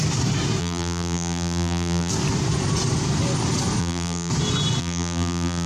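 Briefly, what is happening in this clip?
Steady low rumble of road traffic, with a few faint high chirps scattered through it.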